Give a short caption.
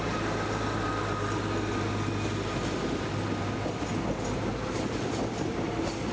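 Diesel commuter train passing close by: a steady engine drone with wheels clicking over rail joints, while a two-tone warning signal beeps back and forth.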